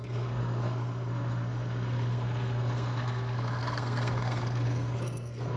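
Drill press running with a steady low hum as its bit bores holes through a figured black walnut plaque.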